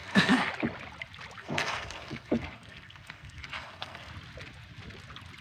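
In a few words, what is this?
boat hull water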